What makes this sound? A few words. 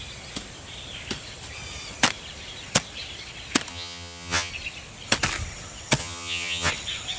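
hoe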